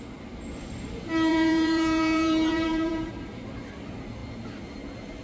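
Commuter electric train horn sounding one steady blast of about two seconds, over the steady rumble of a train running through the station.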